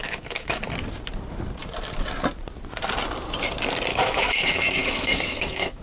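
Plastic bag crinkling and plastic model-kit parts on their sprues clicking and rattling as they are handled and set down on a cutting mat, the crinkling densest in the second half.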